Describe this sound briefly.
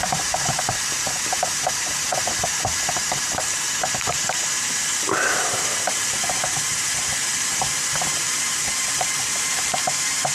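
LEGO Technic Power Functions motor running steadily, driving the plastic gear train and linear actuators that raise the crane boom, with a steady whine and scattered light clicks.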